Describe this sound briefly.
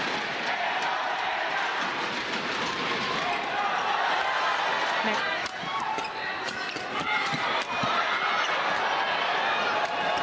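An arena crowd of spectators shouting and calling out through a badminton rally. Sharp clicks of rackets striking the shuttlecock come at irregular intervals.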